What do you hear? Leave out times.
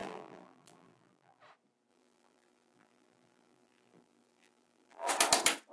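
Small neodymium magnetic balls snapping together.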